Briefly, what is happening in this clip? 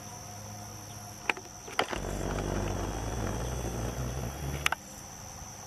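Insects trilling steadily in a continuous high-pitched chorus, starting after a moment of silence.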